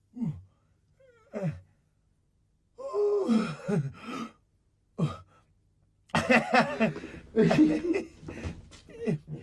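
A man's wordless vocal sounds: a few short gasps and exclamations falling in pitch. From about two and a half seconds in, longer stretches of voiced noises follow.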